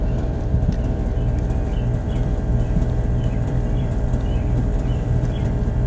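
Steady low mechanical hum, like a motor or engine running, with faint, short, high chirps repeating over it.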